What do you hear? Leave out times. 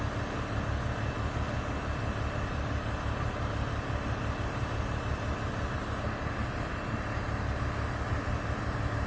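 Rice combine harvester's engine running steadily while it unloads grain through its auger into a truck: an even low throb with a faint steady high whine over it.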